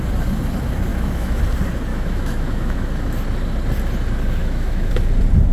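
A four-wheel drive moving slowly over a dirt bush track: a steady low rumble of engine and tyres, with wind on the microphone. It grows a little louder near the end.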